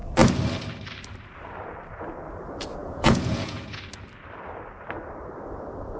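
Two rifle shots from an AR-15, about three seconds apart, each followed by a long echo that fades slowly off the surrounding mountains.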